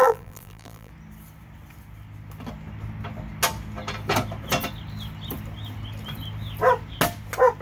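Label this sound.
dog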